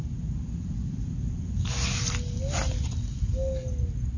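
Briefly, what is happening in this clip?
Outdoor ambience with a steady low rumble of wind or handling noise on the microphone. Short, low bird calls recur throughout.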